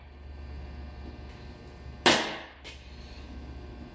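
A center punch strikes once into the steel fender panel about two seconds in, a sharp snap with a short metallic ring, followed by a fainter click. Each strike marks a hole location for the pilot drill.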